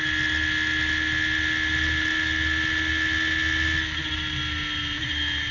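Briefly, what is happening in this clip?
Radical SR3 race car engine running at high revs at full throttle, heard from onboard the car.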